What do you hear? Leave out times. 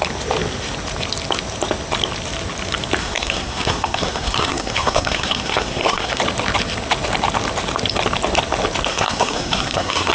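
Two dogs eating chopped chicken, egg and bell pepper from wooden bowls close to a microphone: irregular chewing and mouth-smacking clicks.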